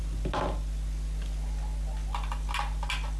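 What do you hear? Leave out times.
Scattered small clicks and taps as AA batteries are handled and fitted into the plastic battery compartment of a speedstacking timer display, over a steady low hum.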